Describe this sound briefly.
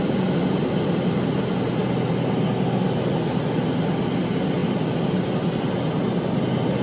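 A light plane's engine and propeller drone, heard from inside the cabin in flight. The drone holds steady and unchanging throughout.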